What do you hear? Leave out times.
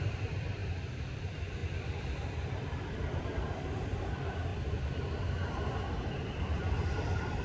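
Jet engines of a Boeing 767 freighter on final approach to land: a loud, steady racket with a faint whine, growing louder as the aircraft comes in low.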